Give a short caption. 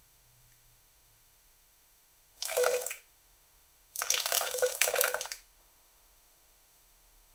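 Orange juice poured from a bottle into a clear plastic cocktail shaker, in three splashing pours.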